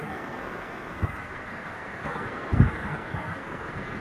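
Steady background hiss with a faint tap a little over a second in and a short low thump just before three seconds in.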